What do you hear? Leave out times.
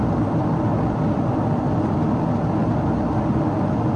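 Cabin noise of a Boeing 777-300ER in climb: its General Electric GE90-115B turbofan engines and the airflow give a loud, steady drone with a few held hum tones and no change in pitch or level.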